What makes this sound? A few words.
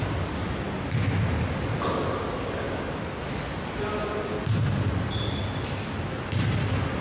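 basketball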